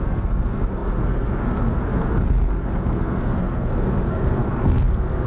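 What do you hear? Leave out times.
Car driving steadily at road speed: a continuous low rumble of engine, tyres and wind noise.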